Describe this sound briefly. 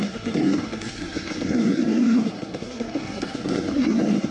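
KTM 250 dirt bike engine running hard through the woods, its pitch rising and falling again and again as the throttle opens and closes, with clatter from the bike over rough ground.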